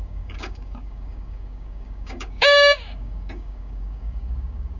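Ignition key being turned in a Tadano GR-1000EX-4 rough-terrain crane's cab to start it: a few faint clicks, then about halfway through a single loud beep lasting under half a second, over a steady low rumble.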